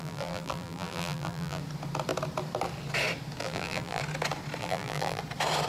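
Scissors cutting through watercolor paper: a run of small, irregular snipping clicks as the blades work along a curved line, with a brief paper rustle about three seconds in.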